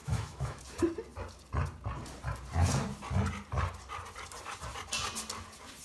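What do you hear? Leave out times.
A Labrador panting close by, in uneven breaths, with a few light clicks.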